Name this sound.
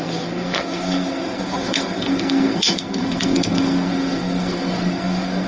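pressure cooker handle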